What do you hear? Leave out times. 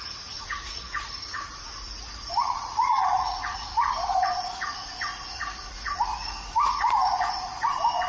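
Birds calling in bouts of short falling whistled notes, with a fast series of short chirps, over a steady high insect drone.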